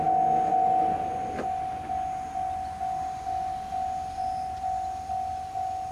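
Japanese railway level-crossing alarm bell ringing its single high note over and over, about two strikes a second, each stroke fading before the next. A lower steady drone underneath stops abruptly a little under two seconds in.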